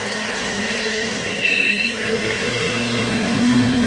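DJI FPV racing drone's electric motors and propellers humming steadily close to the camera, the pitch stepping up slightly about halfway through.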